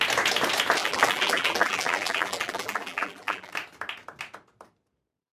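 Audience applauding, the clapping thinning out and fading over a few seconds before it cuts off about four and a half seconds in.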